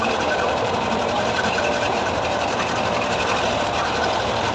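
A machine running steadily with a fast, even mechanical clatter.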